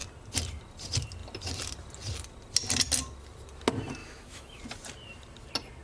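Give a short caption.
Hand rivnut installation tool being unscrewed from a freshly set rivnut in thin sheet metal: irregular metallic clicks and clinks as the steel tool turns off the threads and is handled.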